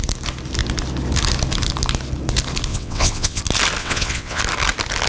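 Clear plastic packaging crinkling and crackling in the hands as sliced cheese is taken out of it, with many small irregular crackles.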